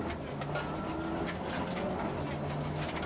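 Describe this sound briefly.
Subaru Impreza rally car's flat-four engine at full stage pace, heard from inside the cabin: revs climb and drop in steps as the driver changes up and down through the gears.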